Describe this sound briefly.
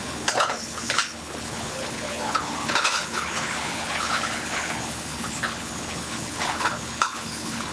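Small metal pots of spicy braised hairtail stew sizzling and bubbling over open gas burners, with the steady rush of the flames. Scattered sharp metallic clinks of tongs against the pots come throughout.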